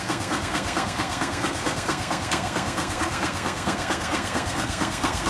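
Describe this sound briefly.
Steam traction engine running on the belt, its exhaust chuffing in a quick, steady rhythm.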